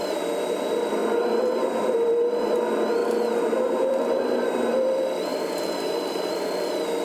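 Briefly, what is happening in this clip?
Hydraulic pump and valves of a Kabolite K350-200 RC excavator whining steadily as the boom and bucket move.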